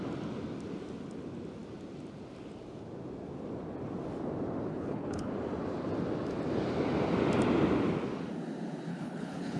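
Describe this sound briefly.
Sea waves breaking on a sand beach and washing up the shore.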